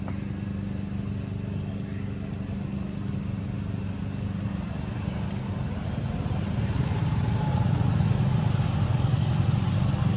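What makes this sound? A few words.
engine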